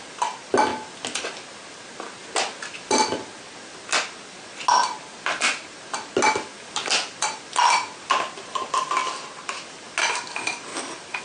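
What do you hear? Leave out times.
Small plastic cups being handled on carpet: picked up, knocked against each other and set down, giving a run of irregular light clacks and clinks.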